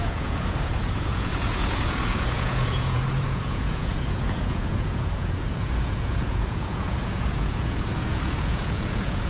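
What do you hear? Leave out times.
City street traffic.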